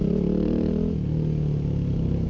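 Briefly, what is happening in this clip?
2009 Yamaha WR250X's 250 cc single-cylinder four-stroke engine running under way on a dirt trail, its pitch rising and falling as the throttle is opened and closed.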